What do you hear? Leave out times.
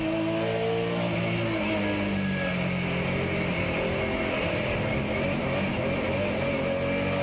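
Porsche 996 GT3 Cup's naturally aspirated flat-six heard from inside the stripped cockpit.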